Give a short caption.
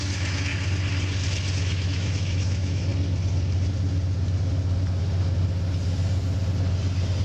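Iron-ore freight train rolling through a curve with a steady low rumble of wheels and wagons.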